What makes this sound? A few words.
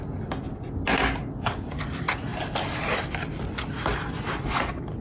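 wick dipper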